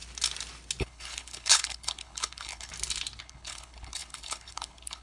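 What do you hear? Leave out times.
Plastic wrapper of a football trading-card pack being torn open and crinkled, with irregular crackling throughout.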